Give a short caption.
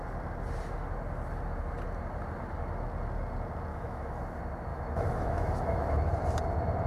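Norfolk Southern SD70ACe diesel locomotives, with EMD two-stroke V16 engines, running as they pull an empty tank car train at low speed.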